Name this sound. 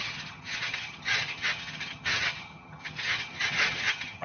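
trampoline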